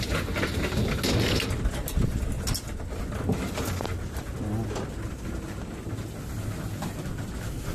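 Homing pigeons feeding in a loft trap, with soft cooing and small scattered pecking clicks; a brief loud rustle about one and a half seconds in.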